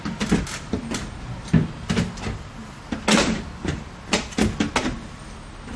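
Irregular knocks and clacks of pet door frames being handled and fitted into a door, the loudest knock about three seconds in.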